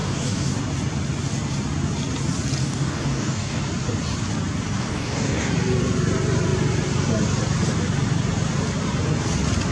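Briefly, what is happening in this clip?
Steady outdoor background noise of motor traffic.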